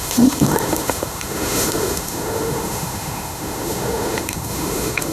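Rustling and crackling of dry leaves and twigs underfoot in brushy undergrowth, with a few sharp snaps about half a second in and twice near the end.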